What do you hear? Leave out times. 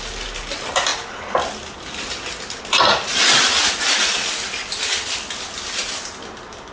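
Kitchen utensils and bowls being handled.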